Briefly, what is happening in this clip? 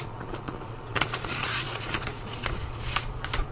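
Paper banknotes and envelopes being handled: scattered short crisp clicks and crinkles.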